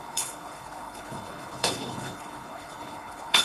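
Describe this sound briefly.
Knife and fork clinking and scraping against a plate while cutting food.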